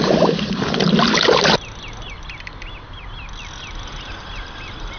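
Water sloshing and splashing as a carp is released from a wet retention sling into the lake, ending in a loud splash about one and a half seconds in. The splashing stops abruptly, leaving faint quiet with a quick run of short high chirps.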